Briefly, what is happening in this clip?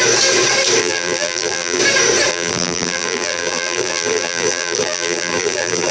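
Stand mixer's motor running steadily on a low speed setting, its dough hook turning flour in the steel bowl as the yeast mixture is added, with a few light clicks.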